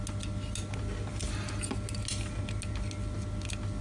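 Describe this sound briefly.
Small sharp clicks and ticks, scattered and irregular, of a precision screwdriver working a screw and small metal and plastic parts of a camera's LED board being handled. Under them runs a steady low hum.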